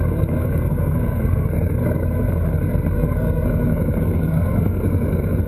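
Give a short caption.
A motorcycle riding along at a steady cruising speed: engine running evenly under a heavy rush of wind noise.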